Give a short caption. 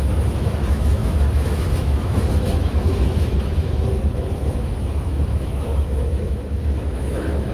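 Freight train cars (tank cars, boxcars and covered hoppers) rolling past close by: a steady, heavy rumble of steel wheels on rail with occasional clacks over the rail joints.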